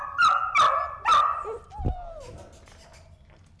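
Puppies barking: four quick, high yapping barks in the first second and a half, then a single falling whine.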